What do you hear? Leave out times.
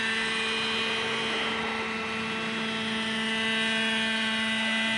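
Graupner Heli-Max 60 model helicopter's two-stroke glow engine and rotor running at a steady high pitch while it hovers and flies.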